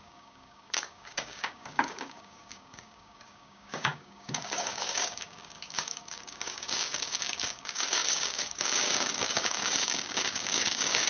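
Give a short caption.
Hands unpacking a smartphone box: scattered short knocks and rustles as packaging and accessories are picked up and set down.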